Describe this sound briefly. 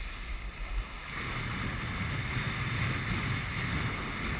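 Wind buffeting the microphone over the water noise of a Hobie sailboat under way.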